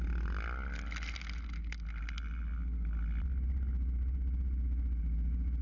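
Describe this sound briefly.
Dirt bike and ATV engines running and revving, their pitch rising and falling.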